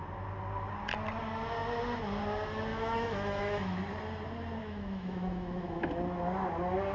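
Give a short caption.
Two-stroke racing kart engines running.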